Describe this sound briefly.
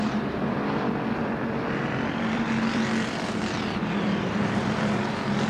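IMCA Hobby Stock race cars running at speed on a dirt oval, a steady engine drone.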